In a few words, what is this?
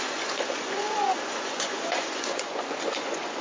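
boiling water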